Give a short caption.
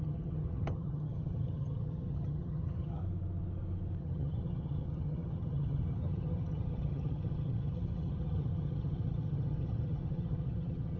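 Fishing boat's engine running with a steady, deep drone.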